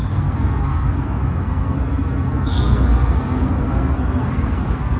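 Steady low rumble of distant motor traffic, with two short high bird chirps, one at the start and one just under three seconds in.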